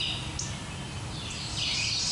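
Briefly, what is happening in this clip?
Songbirds chirping and calling in spring woodland.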